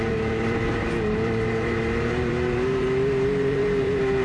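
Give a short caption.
A vehicle engine running at a steady cruising speed, its pitch drifting slowly up and down.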